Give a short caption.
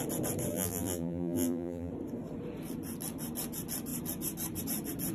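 Emery nail file rasping in quick, even back-and-forth strokes across the edge of a clear artificial nail tip, shaping the extended tip.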